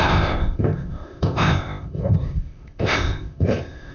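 Footsteps going down a narrow wooden staircase, with the walker's breathing: a handful of uneven scuffs and steps about every half second to second.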